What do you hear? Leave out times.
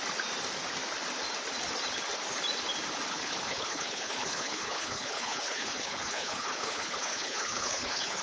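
A steady rushing noise like flowing water.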